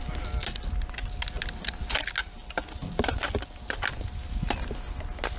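A dozen or so sharp clicks and snaps at irregular intervals, typical of airsoft shots and BBs striking nearby, over a steady low rumble.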